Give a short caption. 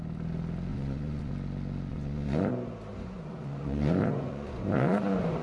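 BMW E36 M3 straight-six breathing through a newly installed UUC Corsa exhaust, heard at the tailpipes on its first start: the engine fires and settles into a steady idle.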